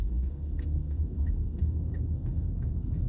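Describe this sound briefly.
Road and engine rumble inside a moving car's cabin.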